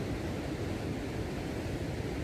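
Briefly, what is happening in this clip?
Steady rush of water pouring over an overflowing dam spillway into churning whitewater, with the current running strong and the water high.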